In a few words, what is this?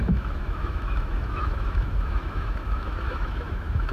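fish splash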